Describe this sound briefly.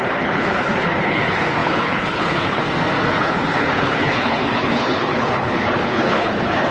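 Airplane flying low overhead: loud, steady engine noise with a high whine that drifts slowly in pitch.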